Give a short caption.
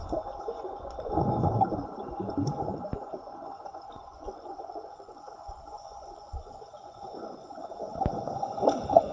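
Water heard underwater through a submerged camera while snorkeling.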